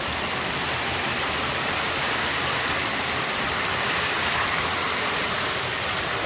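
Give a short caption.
Stream water pouring over a low concrete ledge in a culvert: a loud, steady rush of falling water.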